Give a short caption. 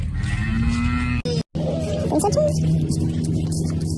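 Holstein dairy cows mooing several times, short separate calls, over a steady low machine drone.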